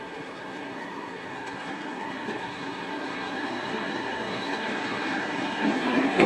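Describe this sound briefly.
SBB Re 460 electric locomotive leading a rake of IC2000 double-deck coaches approaching and rolling past, growing steadily louder.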